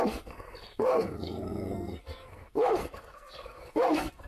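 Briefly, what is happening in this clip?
Kangal shepherd dog barking angrily and without let-up.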